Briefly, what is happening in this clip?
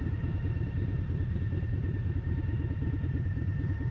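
Touring motorcycle engine running at low speed with a steady rumble and a faint high whine over it, as the bike rolls slowly and stands.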